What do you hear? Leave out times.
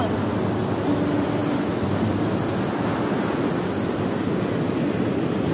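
Ocean surf breaking and washing up a sandy beach in a steady rushing noise, with wind on the microphone.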